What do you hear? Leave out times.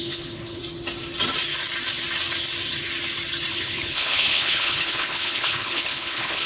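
Cabbage being stir-fried in a wok.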